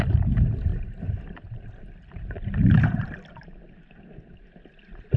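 Water splashing and gurgling around a camera as a snorkeller moves through a creek. It comes in irregular bursts, with one loud swell of splashing about two and a half seconds in, then quietens.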